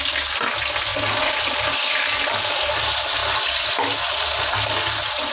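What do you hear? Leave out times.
Sliced onions sizzling in hot oil in a metal kadai while a metal spatula stirs them, with a few sharp scrapes and taps of the spatula on the pan.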